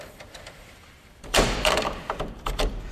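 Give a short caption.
Handling noise of wires being worked into the circuit breaker terminals of a metal breaker panel: a few light clicks.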